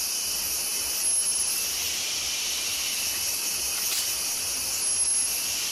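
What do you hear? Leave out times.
Steady, high-pitched chorus of rainforest insects.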